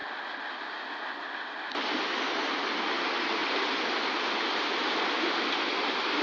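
Water rushing and splashing at a waterwheel: a steady noise that gets suddenly louder about one and a half seconds in.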